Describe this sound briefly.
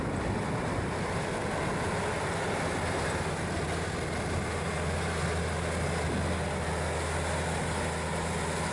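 Versatile 290 tractor's diesel engine running steadily under load, pulling a Sunflower disk through corn stalks, heard over a broad rushing noise.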